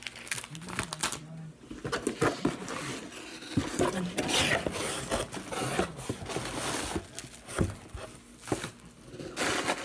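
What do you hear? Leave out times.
Cardboard shipping box being torn open by hand.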